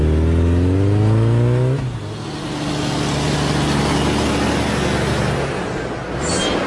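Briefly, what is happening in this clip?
Motorcycle engine idling.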